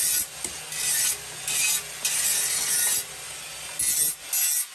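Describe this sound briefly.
Hand hammer forging a red-hot steel nut on an anvil.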